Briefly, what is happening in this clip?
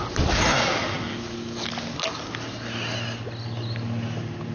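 Bow-mounted electric trolling motor humming steadily and low.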